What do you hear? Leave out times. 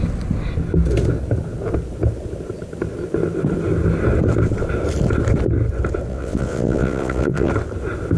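Low wind rumble on the microphone, with scattered cracks and rustles of brush as a hunter moves a shotgun through dense dry scrub.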